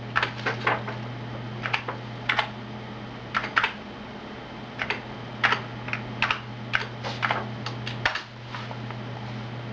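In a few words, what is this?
computer keyboard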